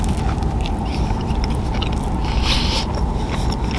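A person chewing a mouthful of tlayuda, a baked flatbread topped with chorizo, close to the microphone, with louder crunching about a second in and again shortly before three seconds. A steady low hum runs underneath.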